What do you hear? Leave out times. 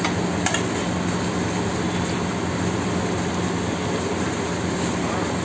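Steady roar of frying on a large iron tawa, with a constant low hum underneath and a few light clicks of a metal spatula against the griddle.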